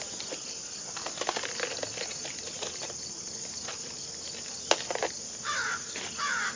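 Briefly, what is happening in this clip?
A steady, high-pitched chorus of insects in a summer garden, with crackling and rustling of leaves as the cabbage head is cut and handled.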